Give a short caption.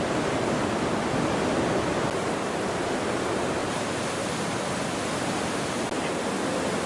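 White-water mountain river rushing over boulders through a narrow rock gorge: a steady, even rush of water that never lets up.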